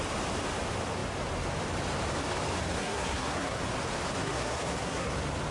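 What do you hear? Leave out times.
Choppy sea water washing against the shore under a steady wind, with wind noise on the microphone.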